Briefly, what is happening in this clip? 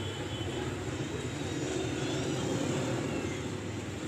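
Homemade razor-blade immersion heater fizzing and bubbling steadily in a bucket of water as mains current passes through it.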